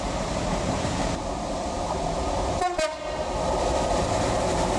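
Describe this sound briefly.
A run of British diesel locomotives and trains sounding their horns one after another as they pass, each clip cut straight into the next. The trains include Class 56 freight locomotives, HST power cars, a Class 67 and Class 158 units. There are about eight horn blasts, some stepping between two pitches, over the rumble and wheel noise of passing trains and wagons.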